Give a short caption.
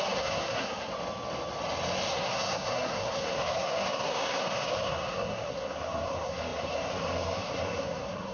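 Large Caterpillar wheel loader's diesel engine running under load, revving up and down in long swells as it digs and moves.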